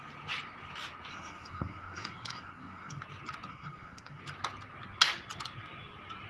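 Pliers working the welded wire mesh of a cage panel: irregular sharp metal clicks and snips, the loudest about five seconds in.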